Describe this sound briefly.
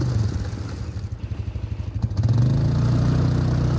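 1997 Polaris Sportsman 500 ATV engine running under load while plowing snow, its pitch rising and falling, with the plow blade scraping through the snow.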